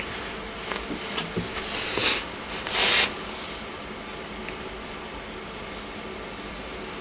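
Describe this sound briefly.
A paintbrush working oil paint on a glass palette.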